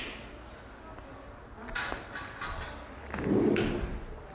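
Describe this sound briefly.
Scattered knocks and clicks with a few dull thumps, the sound of objects being handled and set down.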